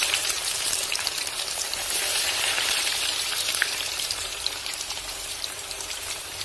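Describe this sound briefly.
Hot oil sizzling and crackling as breadcrumb-coated noodle balls deep-fry.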